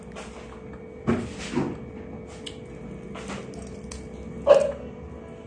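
Soft eating noises of someone picking apart a small fish by hand and chewing: a few quiet smacks and clicks, then a short, louder mouth sound about four and a half seconds in, over a faint steady hum.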